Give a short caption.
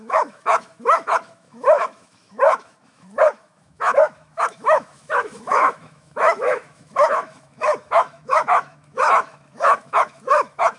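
Dog barking at a snake in the grass.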